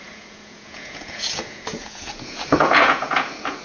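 Tarot cards sliding and rubbing against each other as a card is moved by hand off the top of the deck, a soft rustle followed by a louder swish about three seconds in.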